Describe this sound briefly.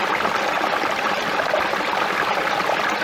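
Small creek trickling steadily over rocks in a little cascade.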